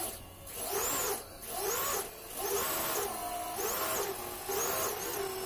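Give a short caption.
Four Racerstar BR2207S 2500 kV brushless motors on a 5-inch FPV quadcopter, propellers off, spun up from the transmitter's throttle stick in short blips. About seven electric whines, each rising in pitch, holding briefly and falling away.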